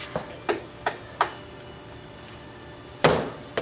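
A few short, sharp knocks, then a louder crack with a brief echo about three seconds in, sounding in a hard-walled cinder-block corridor.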